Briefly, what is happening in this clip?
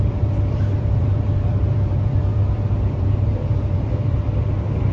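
MTR Hyundai Rotem K-Train electric multiple unit running at speed, heard inside a passenger car: a steady deep rumble with a faint steady whine that comes and goes over long stretches, and a few light clicks.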